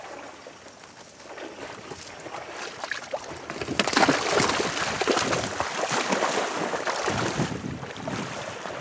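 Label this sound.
duck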